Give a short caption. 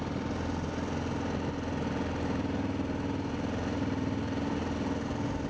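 Motorcycle engine running steadily, heard from on board the bike, its pitch and loudness holding even throughout.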